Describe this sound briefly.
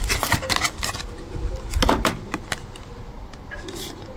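Cardboard mailer box being opened by hand and tissue paper rustled and crinkled as it is pulled back, with scattered handling clicks.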